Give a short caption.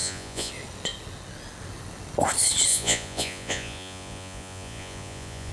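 Soft whispering in a few short breathy bursts.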